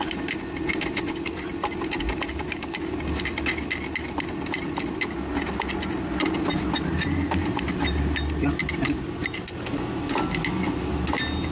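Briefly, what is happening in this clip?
Wheel loader's diesel engine running steadily at idle, with a dense run of metallic clicks and clinks from hand tools turning the parking brake adjuster.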